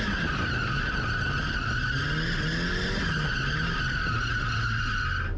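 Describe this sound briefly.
Nissan 200SX S15's turbocharged SR20DET four-cylinder revving up and down through a drift, with the tyres squealing almost the whole time.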